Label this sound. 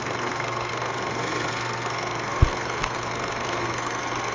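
hiss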